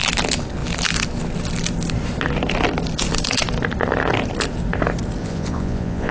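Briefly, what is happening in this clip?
Pomegranate being pulled apart by hand: the pith and membranes tear and the seeds are prised loose, giving irregular crackles, tearing and small snaps.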